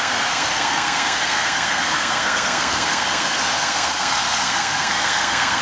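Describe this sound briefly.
Steady road traffic on a wet street, with cars passing and the hiss of tyres on wet asphalt.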